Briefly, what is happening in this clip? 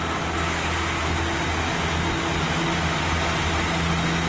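First Great Western diesel multiple unit moving through the station with its underfloor diesel engine running steadily.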